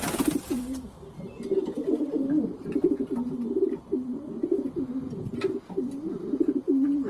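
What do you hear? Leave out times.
Pigeons cooing continuously, several low coos overlapping.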